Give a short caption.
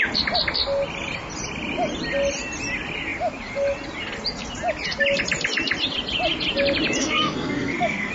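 Outdoor ambience of several birds chirping and trilling, with one short low note repeating at a steady pace.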